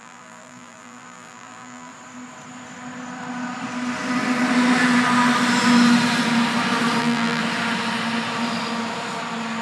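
A vehicle passing by: a steady hum that slowly swells to its loudest about five and a half seconds in, then gradually fades.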